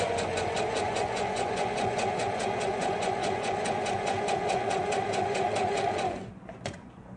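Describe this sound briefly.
Electric sewing machine stitching through thin fabric.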